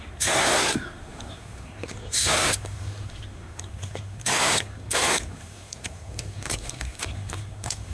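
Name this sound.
hose nozzle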